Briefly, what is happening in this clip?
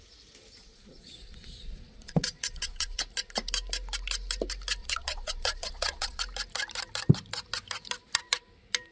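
Raw eggs being beaten with a metal spoon in a metal bowl.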